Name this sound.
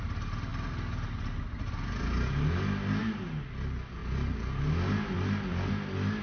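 motorcycle engine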